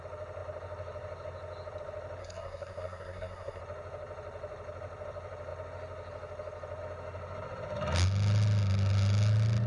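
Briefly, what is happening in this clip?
Vehicle engine running steadily.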